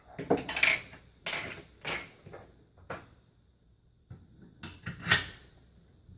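Stereo zoom microscope parts being handled and fitted onto the stand: a run of irregular short clicks and knocks, several in quick succession about half a second in and again about four and a half seconds in.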